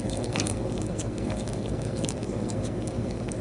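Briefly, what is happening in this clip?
Cat chewing and biting a catnip toy with a dry straw fringe.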